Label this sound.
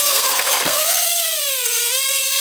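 drone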